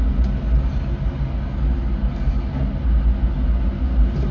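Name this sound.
kitten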